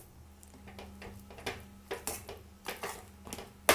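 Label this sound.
spoon stirring pan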